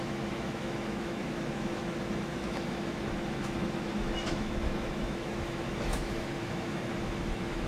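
Steady hum of a kitchen ventilation fan with a constant tone running through it, broken by about five faint light clicks of utensils at the plate and cheese board.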